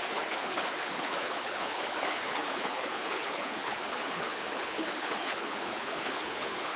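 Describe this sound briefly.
Steady rushing water noise, falling rain and running stream water.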